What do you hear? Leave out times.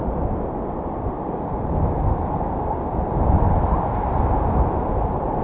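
Strong wind buffeting the microphone: a steady, loud rushing noise with a flickering low rumble.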